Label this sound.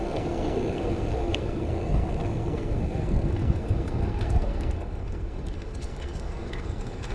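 vehicle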